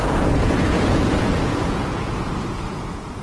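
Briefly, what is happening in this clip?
An ocean wave washing in.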